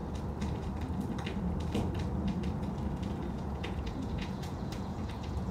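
Steel rod stirring in a crucible of molten metal inside a gas-fired melting furnace: scattered light clicks and crackles over a low steady hum.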